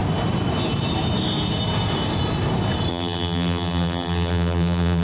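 Three-piston HTP pressure-washer pump, belt-driven by a single-phase electric motor, running steadily with a constant hum and a faint high whine. It is pumping water out of the open hose with no nozzle fitted, as a new pump is run first to purge air before pressure builds.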